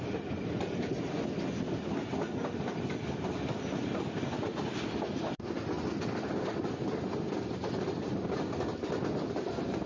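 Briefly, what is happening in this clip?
Passenger train running on the track, heard from aboard: a steady rumble with the clickety-clack of wheels over the rails.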